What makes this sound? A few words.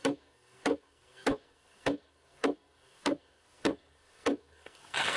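hammer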